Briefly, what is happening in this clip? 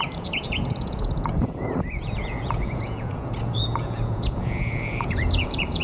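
Birds chirping over a low, dense rumble of wind and road noise from a moving car.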